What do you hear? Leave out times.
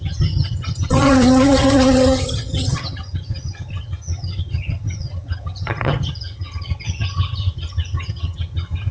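Honeybee buzzing close by as it forages among the flowers.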